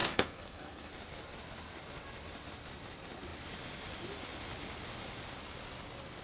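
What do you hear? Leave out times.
Lego Technic model's electric motors and plastic gears running the incline mechanism that tilts the toy car, a steady fast clicking rattle.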